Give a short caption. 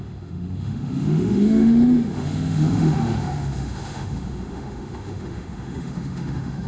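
Ford F-250's Power Stroke diesel V8 driving through mud.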